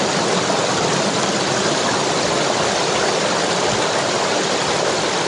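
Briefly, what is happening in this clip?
Rushing water of a rocky mountain stream and its small falls: a steady, even roar of water over rocks, unchanging throughout.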